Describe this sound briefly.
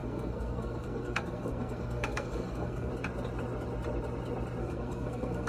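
Sewing machine motor humming steadily, with a few scattered light clicks.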